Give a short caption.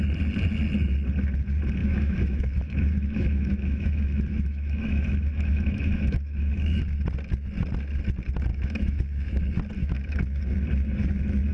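Mountain bike riding a dirt and leaf-covered trail, heard from a camera mounted on its frame: a steady low rumble of wind on the microphone and tyres on the ground, with many small clicks and rattles from the chain and frame over bumps.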